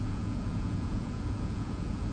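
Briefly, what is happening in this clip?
Boeing 767-300's twin turbofan engines idling, a steady low rumble heard inside the cabin as the jet holds on the runway awaiting takeoff clearance, with a faint steady high tone above it.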